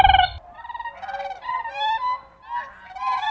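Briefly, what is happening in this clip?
A flock of Siberian cranes calling: a running chorus of clear, high honking calls that overlap.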